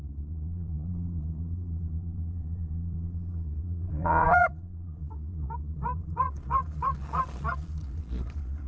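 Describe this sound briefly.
Canada goose honks.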